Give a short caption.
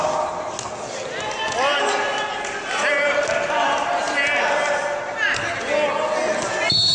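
Sounds of a wrestling bout in a gym: several voices shouting, with thuds and knocks from the wrestlers on the mat.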